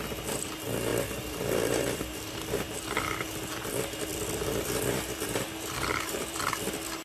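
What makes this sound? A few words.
blender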